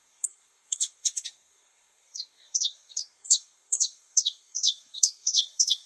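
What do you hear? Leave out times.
Saffron finch (canário-da-terra) singing.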